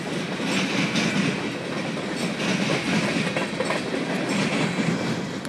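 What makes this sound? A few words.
freight train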